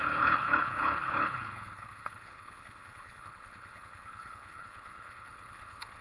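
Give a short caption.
ATV engine running faintly in two spells, its pitch rising and falling as it revs, with near silence between them.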